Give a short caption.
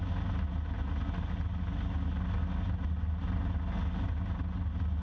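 Touring motorcycle engine running steadily while cruising on the highway, under steady wind and road noise.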